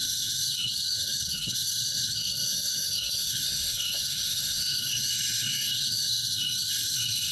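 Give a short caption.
A steady, dense chorus of high-pitched insects.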